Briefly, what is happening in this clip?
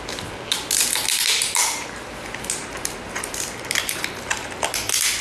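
Close-up eating sounds from a large cooked lobster: its shell cracked and torn apart by hand in irregular crackles and clicks, with wet squishing and chewing as the meat is bitten and eaten.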